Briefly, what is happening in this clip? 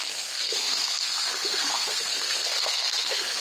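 River water flowing steadily.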